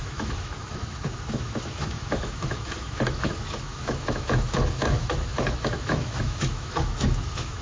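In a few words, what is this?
stir-frying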